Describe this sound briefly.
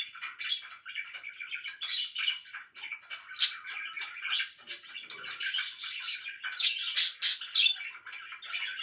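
Pet budgerigars chattering and chirping without a break, a fast stream of warbling notes.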